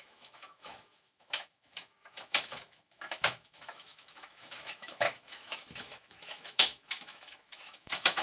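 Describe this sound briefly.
Irregular clinks, knocks and metallic clattering of parts and tools being handled as an old tube television is taken apart.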